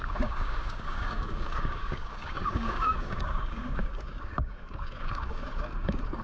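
Seawater sloshing and splashing against the side of a small fibreglass boat, with swim fins kicking at the surface. A sharp knock stands out about two-thirds of the way through.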